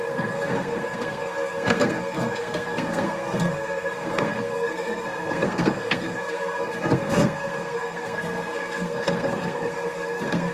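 A wrench working the supply-hose nut on a toilet's shut-off valve: irregular metal clicks and knocks every second or two, over a steady faint hum.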